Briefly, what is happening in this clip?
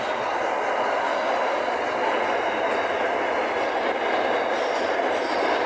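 Freight train wagons rolling past: a steady, loud roar of steel wheels on rail.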